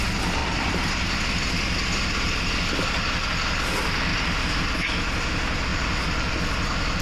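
A vehicle engine idling with a steady low rumble. There is a brief click about four and a half seconds in.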